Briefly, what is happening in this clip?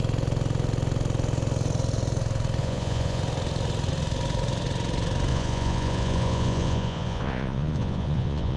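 Briggs & Stratton 6.5 hp Intek OHV single-cylinder engine of a homemade mini bike running under way, with a rapid steady pulsing. Its note shifts up and down several times as the throttle is worked.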